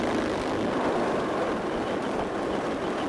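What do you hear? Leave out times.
BVP-1 (Czechoslovak-built BMP-1) infantry fighting vehicle's UTD-20 V6 diesel engine running steadily, heard from the gunner's hatch on top of the hull.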